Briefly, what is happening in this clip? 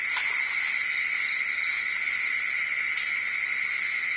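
Insects chorusing: a steady layered high-pitched trilling.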